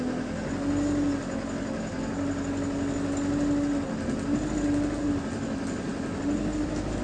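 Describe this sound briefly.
Single-deck bus engine and driveline heard from inside the saloon while on the move, a steady hum whose pitch steps up and down several times as the bus changes speed, over a low road rumble. The uploader rates the engine as good.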